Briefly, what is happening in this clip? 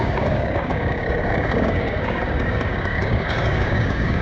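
Off-road dirt bike engine being ridden hard, revving up and easing off again and again so its pitch keeps rising and falling.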